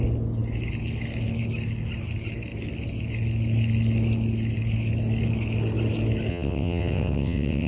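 A steady low mechanical hum, like a motor running, with a faint hiss that starts about half a second in.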